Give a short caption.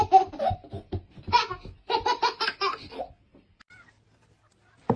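A toddler laughing in repeated bursts of giggles and belly laughs.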